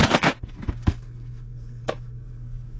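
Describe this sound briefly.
Cardboard jigsaw puzzle pieces being pulled apart and scraped over a tabletop, clicking and rattling, with louder clattering spells as a heap of loose pieces is gathered up, under a steady low hum.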